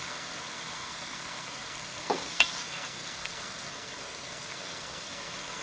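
Steady background hiss with two quick knocks about two seconds in, a third of a second apart, the second a small ringing clink like hard china or glass being tapped.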